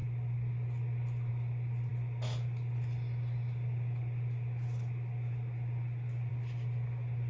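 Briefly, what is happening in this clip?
A loud steady low hum, with faint scattered clicks and rustles of cardstock pieces being handled and pressed down onto a card.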